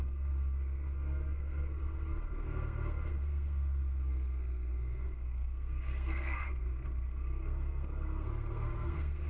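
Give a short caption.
Motorcycle engine recorded onboard while riding, its revs rising and falling in smooth glides, under a heavy low wind rumble on the microphone.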